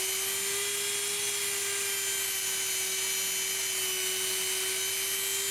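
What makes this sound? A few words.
rotary tool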